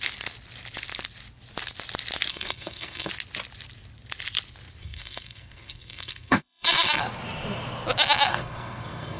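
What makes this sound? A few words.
goat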